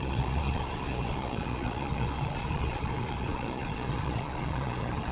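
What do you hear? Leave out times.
Brushless electric motor and propeller of an FMS J3 Cub RC airplane droning in flight.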